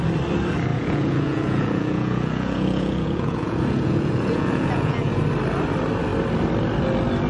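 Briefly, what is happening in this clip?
Close-range street traffic of small motorcycles and motorcycle-sidecar tricycles: engines running and pulling away in a continuous drone. Voices can be heard in the background.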